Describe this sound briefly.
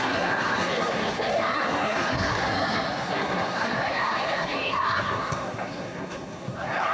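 Voices in a sports hall during a pause between points of a soft tennis match: players and spectators calling and chattering, mixed with short high squeaks.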